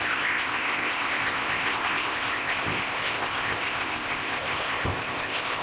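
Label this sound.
frying food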